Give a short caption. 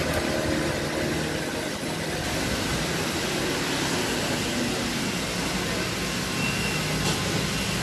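Steady rumble of road traffic.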